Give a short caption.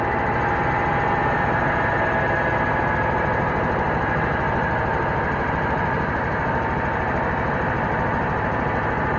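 Diesel-driven mobile rice huller running steadily at working speed, its engine and milling machinery running together.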